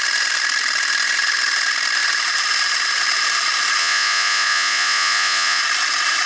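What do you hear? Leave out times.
19.2-volt cordless drill spinning an abrasive cut-off wheel and grinding through a zerk grease fitting held in locking pliers: a steady high whine over a grinding hiss.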